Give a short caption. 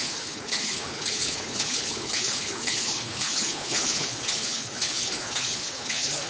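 Automatic fried-rice machine working a steel wok.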